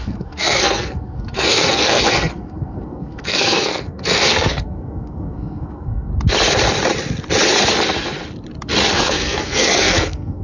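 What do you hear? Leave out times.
A toy remote-control Toyota Land Cruiser drives over dry, cracked dirt, its electric motor and gears running in repeated bursts of throttle.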